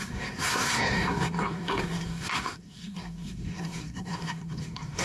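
Engine-oil drain plug on a camper van's sump being loosened with a wrench and unscrewed by a gloved hand to drain the oil: light metal clicks and rubbing, with a short rush of noise about a second in and another near the end.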